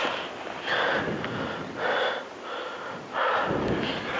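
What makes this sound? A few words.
breathing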